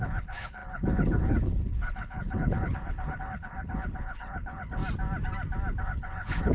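Snow goose calls: a fast, even run of high honks, about five a second, with a brief break about one and a half seconds in, over a low rumble.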